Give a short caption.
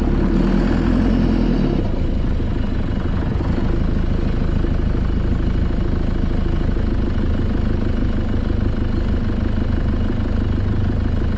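Nissan Patrol Y61 engine running at low speed with a steady drone as the 4x4 crawls along a rutted dirt track.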